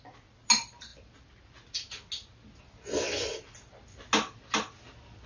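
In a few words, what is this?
cutlery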